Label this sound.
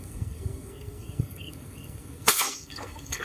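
airgun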